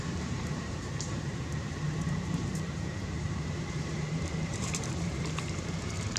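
Steady low outdoor background rumble, with a faint high steady tone and a few light clicks near the end.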